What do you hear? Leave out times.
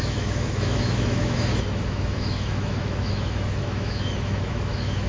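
A steady low hum.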